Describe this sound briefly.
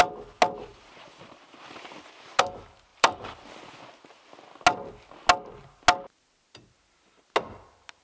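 Hand-tool blows against a log.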